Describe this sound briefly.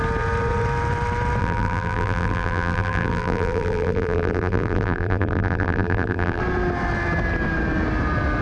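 Sport motorcycle engine heard from a camera mounted on the bike, running hard on a race track.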